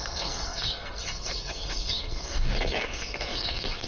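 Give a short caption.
Small birds chirping over and over, with the rustle and crackle of gloved hands handling potting soil and caladium offsets.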